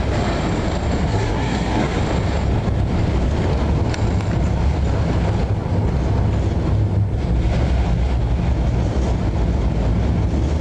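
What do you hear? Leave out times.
Tram running along street-running rails, heard from on board: a steady low rumble of wheels and running gear with a few sharp clicks from the wheels on the track.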